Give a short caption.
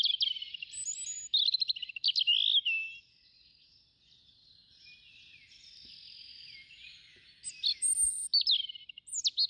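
A songbird singing: bursts of high, quick, varied twittering phrases.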